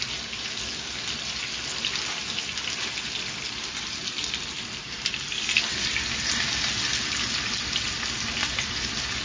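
Herb-crusted bone-in New York strip steaks sizzling in hot oil in a frying pan, a steady hiss with fine crackles. The sizzle grows louder about five and a half seconds in as another steak is laid into the pan.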